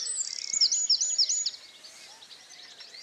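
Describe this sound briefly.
Songbirds singing: rapid, repeated high chirping trills, several runs of them.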